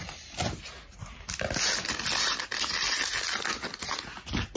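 A Panini Adrenalyn XL trading-card pack's wrapper being torn open and crinkled, with a run of crackling from about one and a half seconds in until just before the end.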